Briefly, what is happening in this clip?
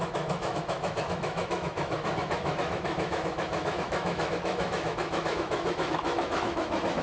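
Baldwin 4-6-2 Pacific steam locomotive running past close by.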